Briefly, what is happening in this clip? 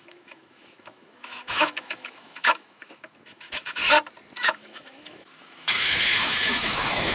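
Workshop handling sounds: a series of sharp knocks and clatter.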